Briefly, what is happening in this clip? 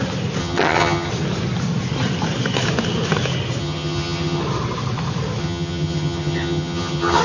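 Chicken calls.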